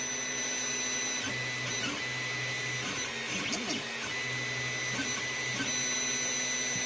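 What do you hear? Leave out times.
FDM 3D printer at work: its stepper motors whine in held tones that switch and change pitch as the print head moves, over the steady whir of the cooling fans.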